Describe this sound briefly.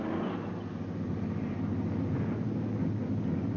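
Diesel engine of a cab-over tractor-trailer running.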